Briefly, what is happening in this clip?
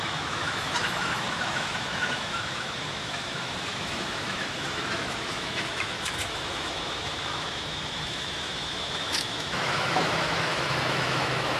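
Steady outdoor background noise with a faint, steady high-pitched whine and a few light clicks.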